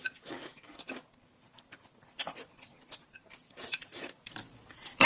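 Close-up eating sounds of dumplings being eaten with chopsticks: chewing and lip-smacking with many small clicks. A short, louder vocal sound comes near the end.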